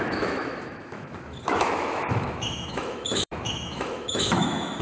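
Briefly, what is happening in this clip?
Squash rally.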